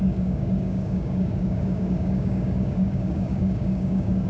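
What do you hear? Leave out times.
Steady engine and road drone of a moving bus heard from inside the cabin, with a constant low hum.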